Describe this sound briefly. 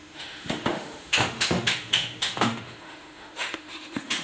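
A utensil knocking and scraping in a wok of termite-mushroom broth.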